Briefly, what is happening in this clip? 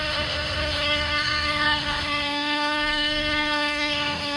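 Cox TD .049 glow engine on a control-line model plane running in flight.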